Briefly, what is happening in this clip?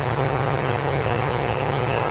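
Steady rush of highway traffic and a swollen river.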